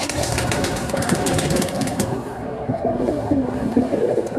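Domestic pigeons cooing in a loft, a continuous overlapping chorus, with a run of short crackling sounds in the first two seconds.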